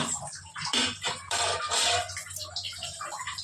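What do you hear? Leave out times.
Steel plate lid lifted off a pan of dum biryani with a cloth.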